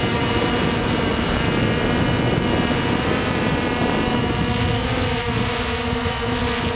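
Walkera TALI H500 hexacopter's electric motors and propellers whining steadily in flight, heard from the onboard camera with rushing air over the microphone. The motor pitch shifts slightly about four and a half seconds in.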